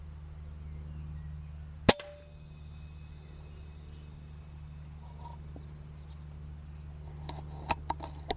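A single shot from an FX Maverick PCP air rifle about one and a half seconds in, a sharp crack with a brief ringing tail, over a steady low hum. A few lighter clicks follow near the end.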